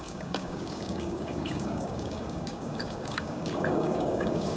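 Twin-engine jet airliner overhead, its engines a low steady rumble that grows a little louder near the end, with a few sharp clicks about half a second in and again just past three seconds.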